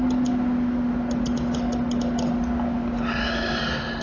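Computer mouse button clicking in quick runs, about a dozen sharp clicks mostly in the first two and a half seconds, over a steady low hum.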